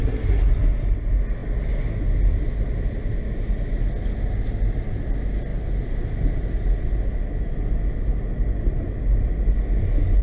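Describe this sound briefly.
A car driving.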